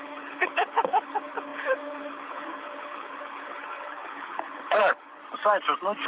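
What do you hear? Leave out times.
Open space-to-ground radio channel carrying a steady buzzing hum and hiss.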